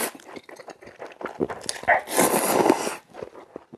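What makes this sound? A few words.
noodle slurping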